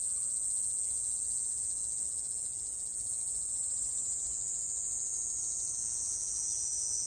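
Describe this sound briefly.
A chorus of cicadas singing steadily on a high, shrill pitch.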